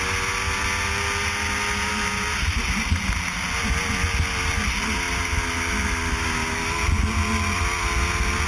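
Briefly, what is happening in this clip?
Go-kart engine heard from on board at speed, its pitch repeatedly climbing as it revs out and dropping back.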